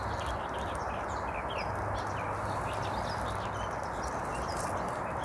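A knife scraping scales off a fish on a plate, with a steady rasping scrape.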